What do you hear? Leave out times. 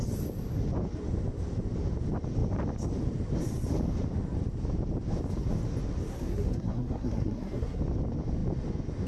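Mumbai suburban electric local train running at speed, heard from its open doorway: a steady, loud rumble of wheels on the rails with rushing air, and occasional light clicks.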